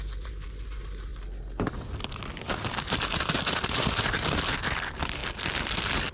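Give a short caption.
Plastic zip-top bag crinkling as it is shaken and kneaded to coat marinated crappie fillets in Cajun seasoning breading.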